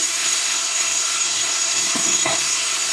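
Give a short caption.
Festool plunge router with a half-inch roundover bit running at full speed, cutting around the edge of a drawer-handle cutout, with a steady high whine. A shop vacuum runs underneath it, holding the workpiece down on a vacuum box.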